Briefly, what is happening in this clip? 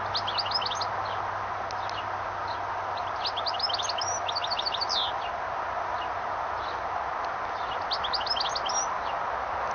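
European goldfinch twittering.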